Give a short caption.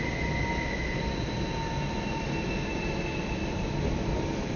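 Electric passenger trains moving through a station: a steady rumble of wheels on rails, with the whine of traction motors.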